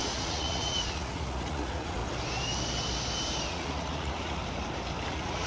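Steady distant rush and rumble of a Boeing 777-300ER's GE90 jet engines as it climbs away, mixed with water lapping. A high whistling tone that rises, holds and falls repeats about every three seconds.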